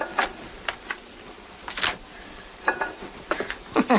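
Scattered light clicks and taps of a serving utensil against the ceramic plate and the crinkly Microcrisp wrap as barbecued ribs are lifted out and set on the plate. A sharper tap comes about two seconds in and a few quick ones near the end, over a steady background hiss.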